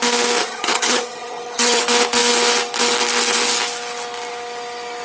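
High-voltage electricity arcing over a wet wooden board between two electrodes, burning fractal patterns into the wood: loud crackling and sizzling in two bursts with a short break between them, stopping about two-thirds of the way through. A steady electrical hum runs underneath throughout.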